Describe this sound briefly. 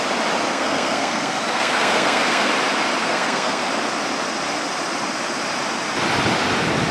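Choppy sea and wind.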